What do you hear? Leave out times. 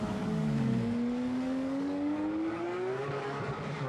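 Supercar engines revving hard and accelerating away in several separate clips, the engine pitch climbing and falling with each rev and gear change.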